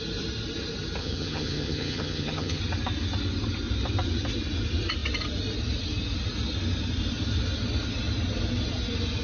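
Steady low rumble with an even hiss over it, street background noise around an open-air food stall, with a few light clicks and one sharp tick about four and a half seconds in.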